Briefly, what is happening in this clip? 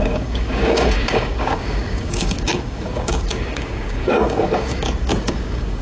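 Fingers and a thin blade rubbing and scraping over silver adhesive tape pressed onto a metal base: a soft, dry rubbing texture with several sharp clicks and ticks.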